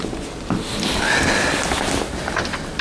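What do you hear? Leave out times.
Wooden cabinet door and its hinge being handled during adjustment.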